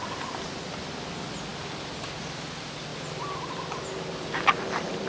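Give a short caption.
Outdoor ambience.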